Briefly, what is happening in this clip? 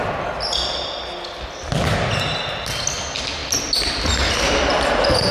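Indoor football match on a hard sports-hall floor: repeated ball kicks and bounces, echoing in the hall, with players calling out to one another and occasional short squeaks.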